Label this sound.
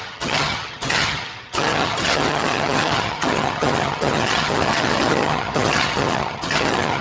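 gunfire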